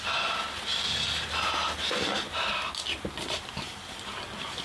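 Several hard breaths through an open mouth, in and out, most of them in the first half: panting to cool a mouth burning from very spicy noodles.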